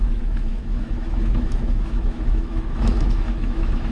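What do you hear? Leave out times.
Mountain bike rolling along a dirt singletrack trail: a steady low rumble of tyres and wind on the camera microphone, with scattered knocks and rattles from the bike over bumps.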